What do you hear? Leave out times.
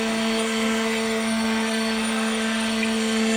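Homemade CNC router running.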